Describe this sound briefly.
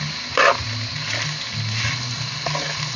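Macaroni sizzling as it fries in a pan, stirred with a metal spatula that scrapes and clicks against the pan at irregular moments over a steady frying hiss.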